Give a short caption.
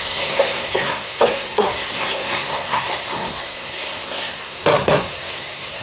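Red masoor dal and chopped spinach frying in oil in a metal karahi, a slotted metal spatula clicking and scraping against the pan as it is stirred.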